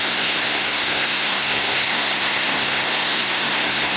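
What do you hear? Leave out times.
A steady, loud hiss.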